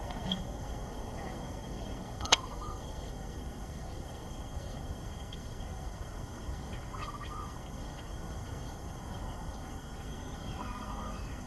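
A bird repeating a short trilling call three times, about two and a half, seven and ten and a half seconds in, with fainter chirps between, over a steady low background rumble. A single sharp click, the loudest sound, comes just before the first call.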